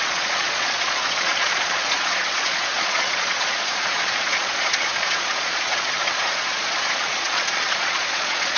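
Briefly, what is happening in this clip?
Steady rain falling on a window and roof, a dense even patter of drops.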